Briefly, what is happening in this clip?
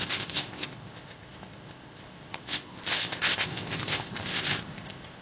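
Footsteps crunching on loose gravel, in three short spells of quick scrunching steps with pauses between.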